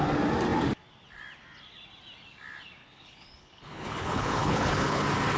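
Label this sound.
scooter engine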